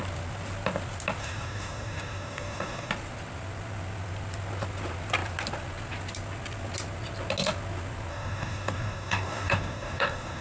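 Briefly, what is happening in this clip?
Paper cutting and handling at a guillotine paper cutter.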